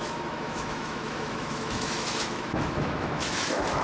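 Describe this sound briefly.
Artillery shell explosions.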